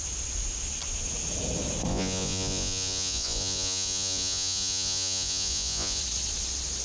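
Steady high-pitched buzz of an insect chorus, with a few short sharp clicks about a second and a half and three and a half seconds in and a soft knock between them.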